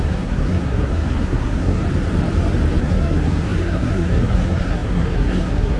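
Steady low rumble of city background noise, with no distinct events.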